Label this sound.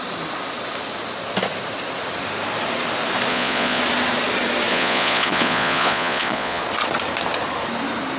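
knife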